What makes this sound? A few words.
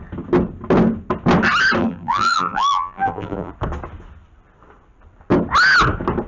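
child screaming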